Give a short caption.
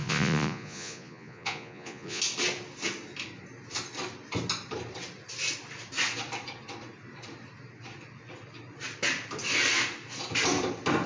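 Scattered knocks, clicks and scrapes of tools working on an exhaust fan and its iron window grille.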